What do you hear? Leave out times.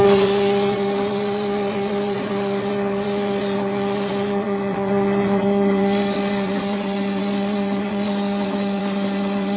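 CNC router spindle running with a steady whine while its cutter mills a metal sheet, with a steady hiss over it that thins briefly a few times.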